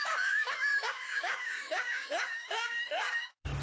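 A person laughing in a long run of short bursts, about three a second, each dropping in pitch. The laugh cuts off suddenly near the end.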